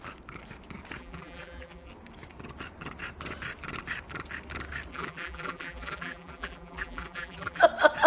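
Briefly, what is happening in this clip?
A dog licking another dog's face: a rapid, unbroken run of small slurping licks.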